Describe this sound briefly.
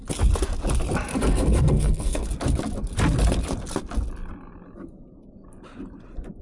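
Noisy handling of a freshly caught fish and fishing gear in a kayak.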